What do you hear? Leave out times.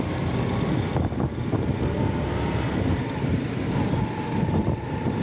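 Motorcycle engine running steadily while riding through city traffic close behind an auto-rickshaw. Road and traffic noise mix in.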